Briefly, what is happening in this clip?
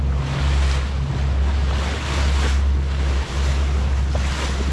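Motorboat underway at speed: a steady low engine drone under the rush of hull and spray through the water, with wind buffeting the microphone.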